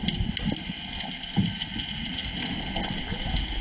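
Underwater ambience picked up by a camera in its housing: a low rumble of water movement with scattered sharp clicks and crackles, a few stronger clicks in the first second.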